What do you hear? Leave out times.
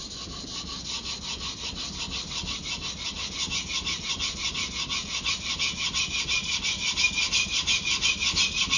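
Steel kitchen knife blade stroked back and forth on a wet whetstone.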